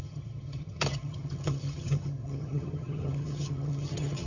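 Motor vehicle engine running while driving, its pitch rising and then easing off about three seconds in. A couple of clicks about a second in and a short thump about two seconds in.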